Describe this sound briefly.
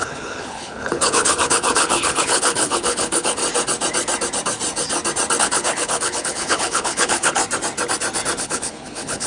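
Graphite pencil scribbling on lined notebook paper: rapid back-and-forth shading strokes that keep up steadily.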